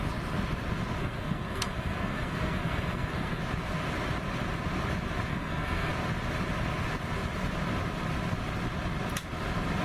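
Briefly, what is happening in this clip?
Patton HF-50 electric heater's fan running steadily: air rushing through its deeply pitched blades over a low motor hum.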